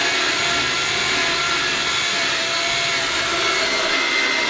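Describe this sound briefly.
Corded electric drill with a hole saw, cutting a round hole through a wall panel for an outlet box.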